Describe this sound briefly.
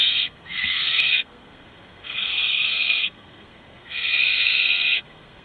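Barn owl chicks giving their hissing, snore-like begging calls.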